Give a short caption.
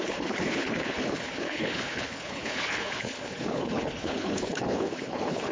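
Mountain bike riding fast over a rocky dirt trail: wind rushing over the microphone mixed with the tyres crunching on gravel, and sharp clicks and rattles from the bike over the bumps. The noise swells and eases as the pace changes.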